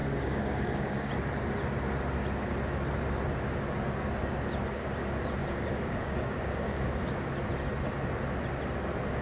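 A steady low hum with a rush of noise, unchanging throughout. Faint, short high peeps from chicks are scattered through it.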